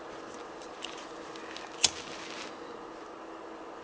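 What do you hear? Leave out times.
Pocket knife and needle handled on a wooden workbench.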